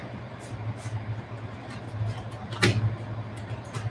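A faint, slow, deep inhalation over a steady low hum, with one short click about three seconds in.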